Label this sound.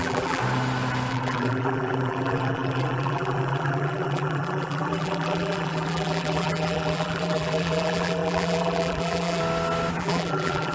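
race car engine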